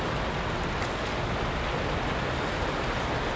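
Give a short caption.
Steady rushing noise of wind and sea surf along a rocky shore, even throughout with no distinct events.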